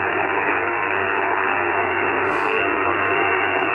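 Icom IC-705 transceiver's speaker hissing with steady band noise on 40-metre lower sideband, no station heard. Two faint short beeps come from touchscreen taps, one at the start and one about three seconds in.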